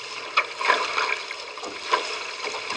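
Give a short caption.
Water rushing and slapping along the hull of a small sailing trimaran underway: a steady wash broken by frequent sharp splashes, a few of them louder than the rest.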